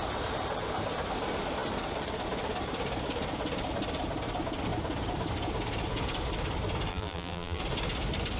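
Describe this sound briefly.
A double-headed heritage train, Class 24 diesel and steam locomotive, gives a steady, heavy running noise.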